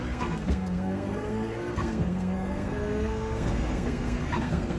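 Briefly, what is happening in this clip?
Subaru GC8 rally car's flat-four engine at full throttle, heard from inside the car on a hill-climb run.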